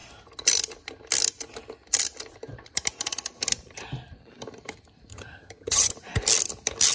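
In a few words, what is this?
ratchet wrench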